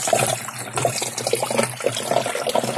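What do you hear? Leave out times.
Spring water running from a spout into a plastic bottle held under it, a steady splashing pour.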